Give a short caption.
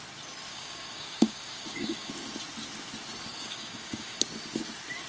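Steel parts of an M1 carbine trigger housing being worked by hand: light clicking and scraping as the sear is pushed against its spring to line it up with the pin, with two sharp metallic clicks.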